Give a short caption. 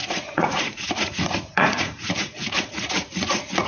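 Andaliman pepper and chilies being ground by hand in a mortar and pestle (cobek and ulekan): irregular rubbing and scraping.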